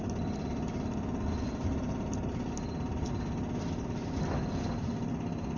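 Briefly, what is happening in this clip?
Running sound of a 2019 Isuzu Erga city bus (2DG-LV290N2) with its four-cylinder turbodiesel, a steady engine and drivetrain drone with a thin whine.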